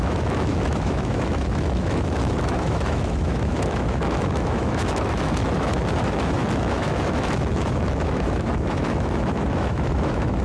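A moving car's steady road and wind noise: a dense, even rumble of tyres and air with no change in pace.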